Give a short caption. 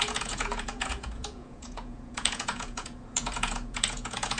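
Typing on a computer keyboard: about five short bursts of rapid key clicks with pauses between them.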